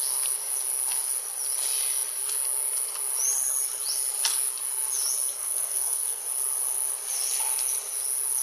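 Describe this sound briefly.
Steady high-pitched drone of insects in the trees.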